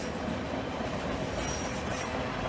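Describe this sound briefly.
CN autorack freight cars rolling past close by: a steady, loud rumble of steel wheels on rail, with thin high-pitched wheel squeals coming and going.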